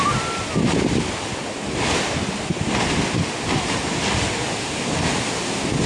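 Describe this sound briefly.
Grand Geyser erupting: the steady rush of its water column and the splash of water falling back into the pool.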